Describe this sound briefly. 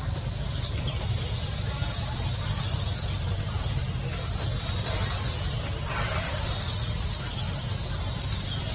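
Steady, high-pitched insect chorus droning without a break.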